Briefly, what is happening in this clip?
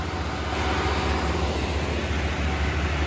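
Diesel engines of heavy trucks running steadily as they pull slowly past, among them a MAN tractor unit hauling a heavy crane on a low-loader.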